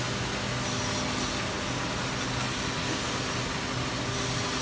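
Steady hum and hiss of factory machinery running, with a low droning tone and no knocks or changes.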